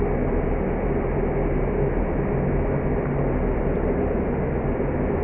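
A steady, even background hum and hiss with no distinct sounds standing out.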